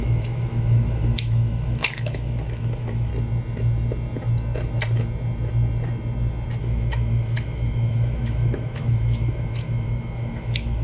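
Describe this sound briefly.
Crisp biting and chewing of raw green mango slices.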